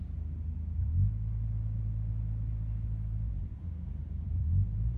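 Narrowboat's diesel engine running with a steady low rumble, its note shifting briefly a couple of times.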